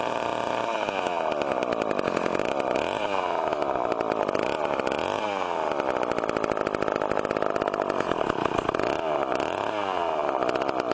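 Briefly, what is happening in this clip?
Freshly rebuilt Poulan 306A two-stroke chainsaw running.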